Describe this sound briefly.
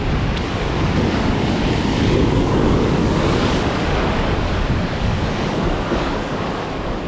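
Surf washing over shallow lava rock, foaming white water hissing and rushing, with wind buffeting the microphone.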